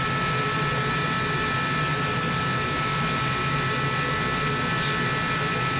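Steady, unchanging machine drone with a low hum and a few high steady tones, like a fan or forced-air heater running.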